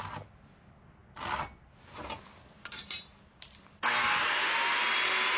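Short scrapes and knocks of wood being handled. About four seconds in, a power tool starts abruptly and runs steadily into wood with a loud hiss.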